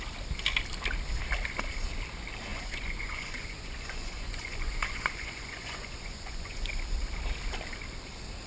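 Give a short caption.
Kayak paddling: a double-bladed paddle dipping and pulling through calm river water, with splashes and drips that rise and fall with each stroke.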